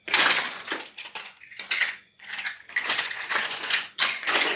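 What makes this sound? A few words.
plastic toys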